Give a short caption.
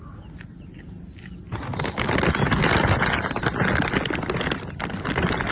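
A plastic snack packet being handled close to the microphone.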